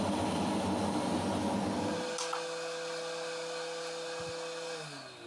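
Hot air rework station blowing with a steady rush of air. About two seconds in there are two sharp clicks and the airflow cuts out, leaving a steady whine from the station's fan. The whine falls in pitch and fades away as the fan spins down.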